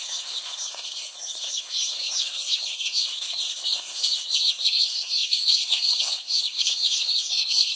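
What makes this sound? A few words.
chicks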